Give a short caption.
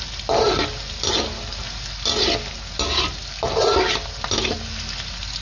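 Minced garlic and shallots sizzling in hot oil in a wok, with a metal spatula scraping and knocking against the wok in spells of stirring.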